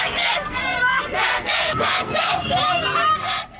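Crowd of nurses chanting protest slogans together, loud and rhythmic, cutting off suddenly just before the end.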